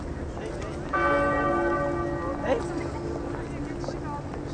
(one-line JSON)
{"title": "Münsterpl., Bonn, Deutschland - Münster Bonn bells", "date": "2010-08-23 17:50:00", "description": "It is a recording from the six o'clock ringing of the bells in Bonn Cathedral. You can hear how the whole place vibrates and resonates.", "latitude": "50.73", "longitude": "7.10", "altitude": "68", "timezone": "Europe/Berlin"}